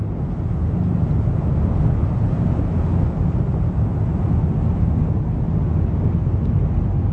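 Ship under way at speed: a steady low rumble with the churning rush of its wake.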